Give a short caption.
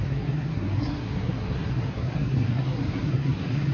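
City street ambience of road traffic running steadily alongside.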